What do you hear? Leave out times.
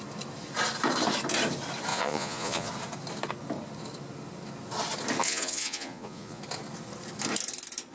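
Hand ratchet wrench clicking in spells as old skid-plate bolts on a truck's underside are worked loose, with scattered metallic clinks.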